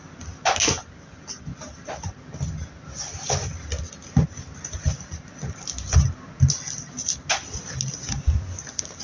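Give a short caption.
Slime being squished and played with: irregular sticky clicks and pops.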